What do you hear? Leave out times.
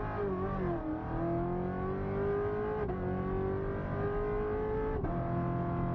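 Supercharged 6.2-litre V8 of a Hennessey HPE750 C7 Corvette Grand Sport pulling hard under throttle, heard from inside the cabin.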